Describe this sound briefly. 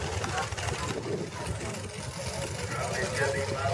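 Truck engine revving.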